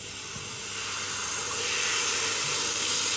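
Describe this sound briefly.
Takoyaki batter sizzling as it is poured into a hot, oiled takoyaki pan over a gas burner.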